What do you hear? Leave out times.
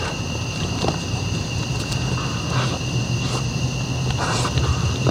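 A steady, high insect chorus of crickets drones throughout, with scattered light clicks, knocks and rustles from whitetail bucks feeding at plastic feed pans and stepping on grass.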